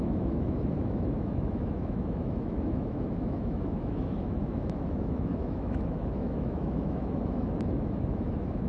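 Steady low rumbling roar of a large wildfire burning, with a couple of faint sharp ticks about five and eight seconds in.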